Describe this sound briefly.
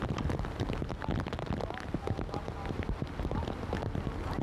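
Steady rain falling, a dense patter of drops.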